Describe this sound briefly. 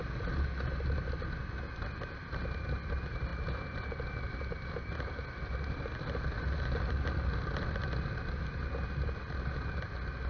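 Motorcycle riding in city traffic, heard from on the bike.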